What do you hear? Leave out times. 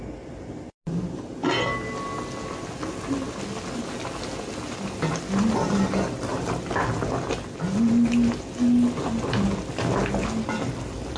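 A covered aluminium pot of curry cow foot simmering on the stove.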